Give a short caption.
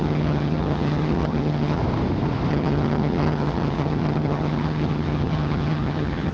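Heavy wind buffeting on the microphone of a camera riding in traffic, over road and engine noise.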